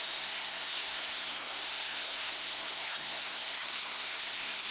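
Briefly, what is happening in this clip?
Heavy tropical rain falling on rainforest foliage.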